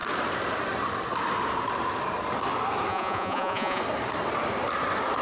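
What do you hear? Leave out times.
Pickleball paddles striking the hollow plastic ball during a doubles rally: sharp pops at uneven intervals. Further pops and players' voices from neighbouring courts echo in a large indoor hall.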